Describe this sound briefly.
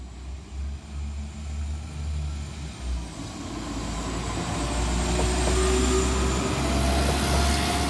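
Class 172 Turbostar diesel multiple unit approaching and passing close by.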